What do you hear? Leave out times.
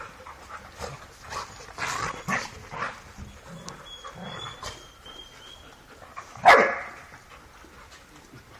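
Several doodle dogs playing together, panting and scuffling.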